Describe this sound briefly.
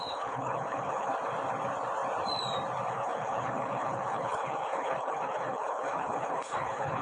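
Metal lathe running, spinning an axle shaft while something held by hand is pressed against the turning shaft, a steady rough rubbing noise.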